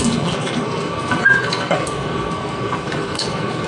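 Water running from a countertop water dispenser's spout into a glass, a steady trickle, with a couple of small sharp clinks.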